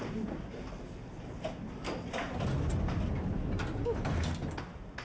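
A door being moved and shut, with scattered knocks and footsteps on a hard floor; the loudest thud comes about four seconds in.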